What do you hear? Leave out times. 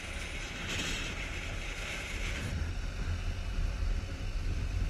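BMW motorcycle ridden at highway speed: wind rushing over the microphone on top of the engine and road rumble.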